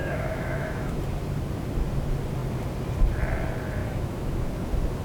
Soundscapes > Nature
Countryside atmos sheep bleating in the distance, birds
Countryside atmosphere, distant sheep bleating, and some birds as well. An occasional raindrop can be heard falling. Recorder used: ZOOM H2essential.
day, calm, birds, atmos, countryside, bleating, ambience, sheep